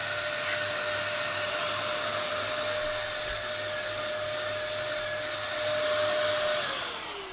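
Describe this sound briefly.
Dyson DC07 Animal upright vacuum cleaner running with a steady, noisy whine.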